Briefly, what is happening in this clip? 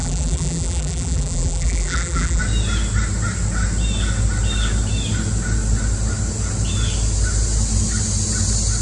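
Crows cawing in runs of short repeated calls.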